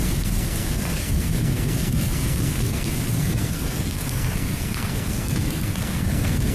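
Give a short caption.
Steady rain falling on paving and foliage, a continuous hiss over a constant low rumble, with a few sharp drip ticks scattered through it.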